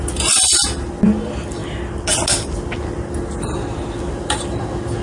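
A spoon scraping thick custard from a bowl and tapping against a glass as the custard goes into a dessert glass: a brief scrape, a soft knock, then a sharp clink and a faint tick.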